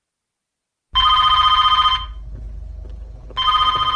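Telephone ringing twice, each ring about a second long with a fast warble, the first starting about a second in and the second near the end.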